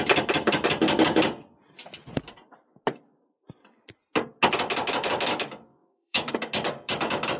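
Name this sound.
hand tool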